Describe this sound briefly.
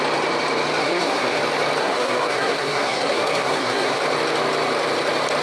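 Bridgeport milling machine running with a half-inch end mill cutting a block of steel at a light 0.025-inch depth, the table fed slowly by its power feed. A steady, even machine noise throughout.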